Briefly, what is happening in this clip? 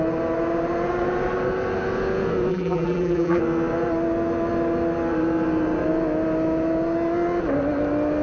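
Sport motorcycle engine running hard under way.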